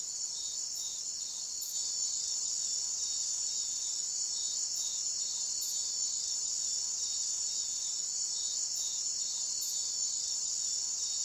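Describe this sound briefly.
A steady, unbroken chorus of high-pitched chirping insects, with an even, fast pulsing texture that does not change.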